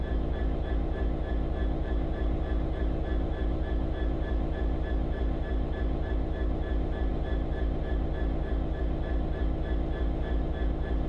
Class 66 diesel engine, idling
Class 66 diesel engine of Belgian private rail operator DLC idling in cold weather at the Montzen freight station. Behringer B2 Pro and Zoom H4.
Plombières, Belgium, 14 November 2008